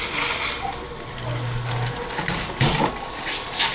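Store background noise: a low electric hum that stops about two seconds in, followed by a few clicks and knocks.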